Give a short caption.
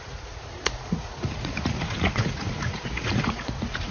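Rubber-gloved hands working thick, foamy Ajax cleaning-paste suds: wet squishing with many small irregular crackles and pops.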